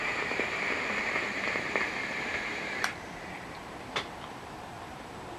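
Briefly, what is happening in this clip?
Draw on an Aspire Atlantis sub-ohm vape tank fired at 18 watts from an IPV2 box mod.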